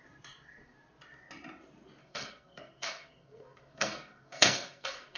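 Hand screwdriver working the screws of an HP LaserJet P1006's laser scanner unit: about six short, sharp clicks and scrapes at uneven spacing, the loudest a little past the middle.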